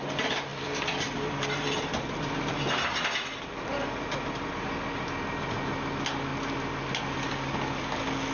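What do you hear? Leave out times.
Rear-loading garbage truck's diesel engine running at the back of the truck while trash is tipped into the hopper and crushed, with clattering, cracking and crunching. The engine's pitch changes in steps several times.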